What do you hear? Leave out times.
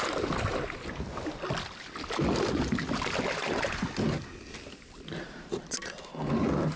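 Irregular knocks, rustles and water sloshing around a plastic fishing kayak as a hooked fish is brought alongside and the landing net is picked up.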